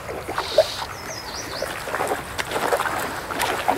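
A hooked trout splashing and thrashing at the surface of a small river, heard as faint scattered splashes over the wash of running water, busier in the second half.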